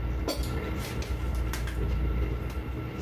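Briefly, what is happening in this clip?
Steady low droning hum filling the room.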